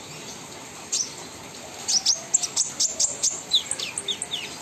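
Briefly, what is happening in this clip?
Caged kolibri ninja sunbird singing in rapid chattering bursts of sharp, high chirps and trills, broken by short pauses.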